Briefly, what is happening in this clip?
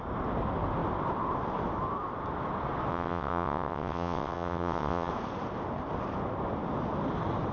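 Airflow rushing over an action camera's microphone in paraglider flight.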